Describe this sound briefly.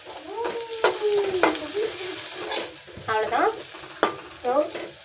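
Metal spoon stirring and scraping chopped onions, green chillies and curry leaves sautéing in an aluminium kadai, over a steady sizzle, with a few sharp taps of the spoon against the pan.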